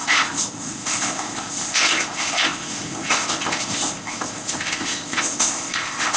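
Scattered sharp clicks and knocks of markers and papers being handled and set down on classroom desks as they are passed out.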